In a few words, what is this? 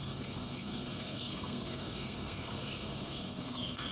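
insects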